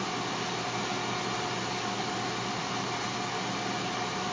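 T-fal air fryer running mid-cook: a steady whir from its fan, with a faint constant tone over it.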